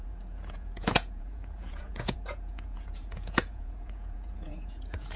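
Topps 2024 baseball cards being flipped through by hand, each card slid off the front of the stack with a sharp, short card snap, about four in all spaced a second or so apart, over a steady low hum.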